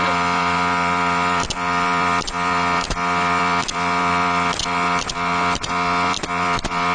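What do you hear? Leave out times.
Pneumatic brad nailer firing nails into a wooden strip.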